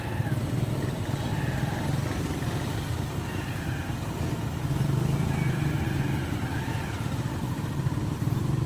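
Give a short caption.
Motorcycle engines of tricycles idling and running in slow street traffic, a steady low hum throughout.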